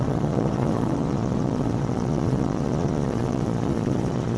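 Robinson R44 helicopter's rotor and piston engine running at a steady low drone as it lifts off and climbs away from the pad.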